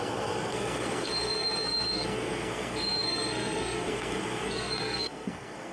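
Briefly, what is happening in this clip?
Instant ramen boiling in a paper bowl on an induction cooker: a steady bubbling hiss with a hum.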